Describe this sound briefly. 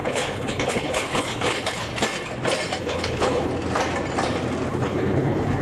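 Telehandler engine running steadily under sharp crackling and popping from burning straw bales.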